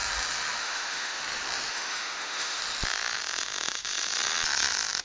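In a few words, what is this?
welder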